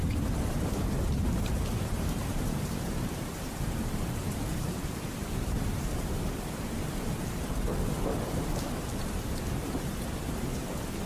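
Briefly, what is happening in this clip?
Steady rain falling, an even hiss.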